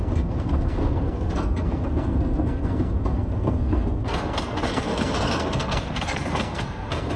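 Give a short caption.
Narrow-gauge (750 mm) passenger wagon rolling along the track: a steady rumble thick with rattling and knocking from the wheels on the rails.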